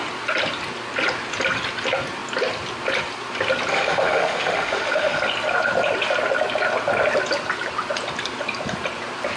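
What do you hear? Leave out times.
Antifreeze coolant glugging as it pours from a one-gallon plastic jug into a spill-proof funnel.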